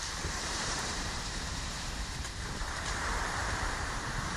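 Sea waves breaking and washing on a pebble beach, mixed with wind buffeting the microphone as a low rumble. The surf wash grows louder a little after halfway.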